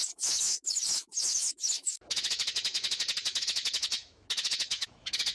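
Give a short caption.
Sparrows chirping loudly and rapidly in a dense run of high, sharp chirps, broken by a few brief pauses. It is a sparrow lure call, a recording played to draw sparrows into a trap.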